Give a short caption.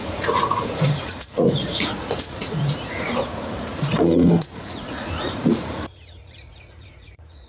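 Wooden cabinet door being opened and a glass jar taken out, a run of clicks, knocks and light rattles.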